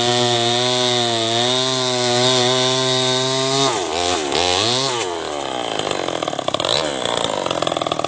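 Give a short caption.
Stihl 070 two-stroke chainsaw at full throttle cutting through a dead log, its pitch wavering as the chain bites into the wood.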